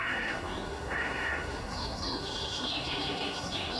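Birds outdoors: two short calls about a second apart, then a quick run of higher chirping over the last second and a half.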